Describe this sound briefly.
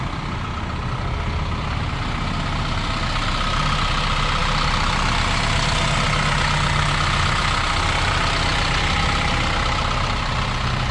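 2014 Isuzu NPR HD truck engine idling steadily, heard with the cab tilted forward so the engine is open to the air.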